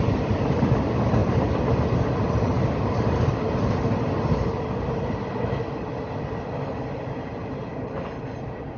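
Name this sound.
freight train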